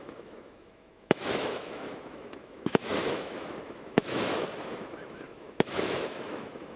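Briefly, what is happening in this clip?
Fireworks display.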